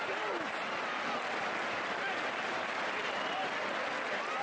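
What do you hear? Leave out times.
Stadium football crowd cheering, shouting and applauding steadily, a dense wash of many voices after a home goal.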